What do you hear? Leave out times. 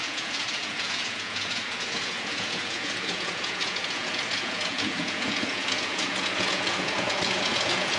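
Model railway train, a 9F steam locomotive model hauling iron ore hopper wagons, running along the track.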